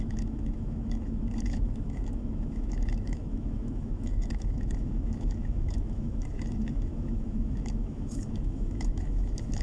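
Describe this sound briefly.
Car interior noise while driving at steady speed: a steady low rumble of engine and tyres on the road, with scattered light ticks and rattles.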